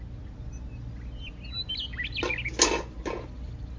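Small tin pails knocking and clinking three times in quick succession just past the middle, over a steady low hum, with a few faint high chirps just before.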